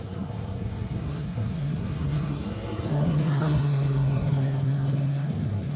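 A motor engine running steadily, a low hum that grows louder about three seconds in and eases off near the end.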